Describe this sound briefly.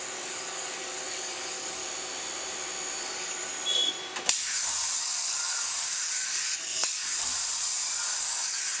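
Mazak ST-20 CNC mill-turn lathe running with a steady motor whine of several fixed tones over a hiss.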